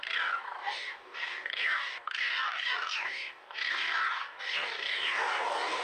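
A loud, busy chorus of high-pitched animal calls: many short squeals and yelps overlapping, each sliding up or down in pitch, a few every second, with brief pauses about three and a half and four and a half seconds in.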